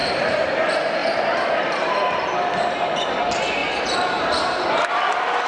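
Junior basketball game sound in a sports hall: a basketball bouncing on the hardwood court, with voices of players and spectators. It starts abruptly after silence and changes abruptly about four and a half seconds in.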